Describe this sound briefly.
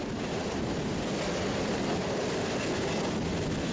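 Freight train of double-stack container cars and empty open hopper cars rolling past below: a loud, steady noise of steel wheels on the rails and the cars running by.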